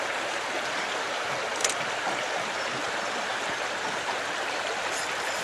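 Steady rush of river water running over a rocky riffle, with one brief click a little over one and a half seconds in.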